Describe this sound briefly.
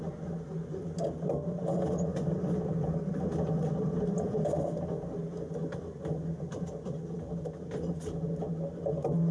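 Narrow-gauge electric tram running along the track: a steady rumble and motor hum, with short clicks and knocks from the wheels on the rails coming at irregular intervals.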